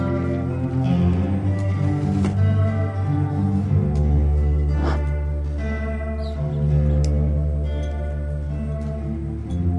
Camp Exodus - Balz is playing the tapes at the Camp Exodus
camp exodus is a performative architecture, a temporary laboratory, an informative space station in the format of a garden plot.
orientated on the modular architectures and "flying buildings", the camp exodus compasses five stations in which information can be gathered, researched, reflected on and reproduced in an individual way. the camp archive thus serves as a source for utopian ideas, alternative living concepts, visions and dreams.
Balz Isler (Tapemusician) was invited to experiment with Gordon Müllenbach (Writer).
Berlin, Germany, 15 August, 15:15